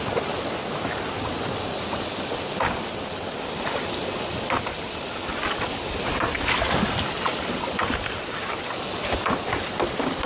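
Shallow river water running steadily around a bamboo raft, with irregular sharp knocks as the bamboo punt pole strikes the stones and the raft, coming more often in the second half.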